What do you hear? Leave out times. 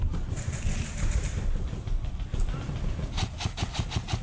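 Airsoft gun firing on full auto.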